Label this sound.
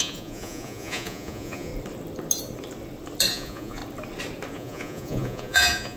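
cutlery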